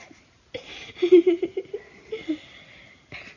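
A child's stifled, breathy giggling in short broken spurts.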